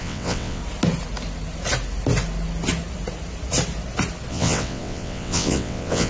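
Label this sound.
spoon stirring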